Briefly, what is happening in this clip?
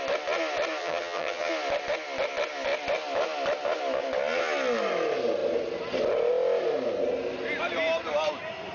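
A sport motorcycle with its fairings stripped off, revved hard while standing still: the throttle is blipped over and over, so the engine note swings rapidly up and down.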